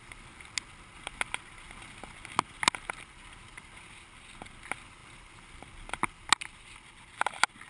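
Mountain bike rolling fast down a rough, cracked concrete trail: steady rolling and air noise with irregular sharp clatters and knocks as the bike jolts over the bumps, a few of them much louder.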